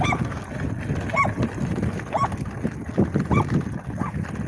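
Mountain bike rolling over a stony dirt track, its tyres and frame rattling steadily. A short, squeaky, honk-like note sounds five times, roughly once a second.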